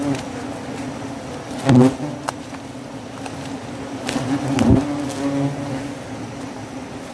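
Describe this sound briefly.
Wasps buzzing in a steady drone around a nest being dug out.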